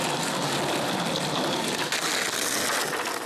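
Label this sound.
skateboard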